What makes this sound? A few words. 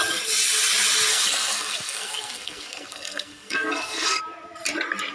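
pouring water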